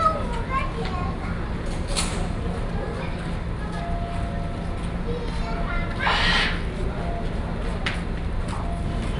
Zhongli Station, Taoyuan County - platform
On the platform waiting for the train, Zoom H4n+ Soundman OKM II
Zhongli City, Taoyuan County, Taiwan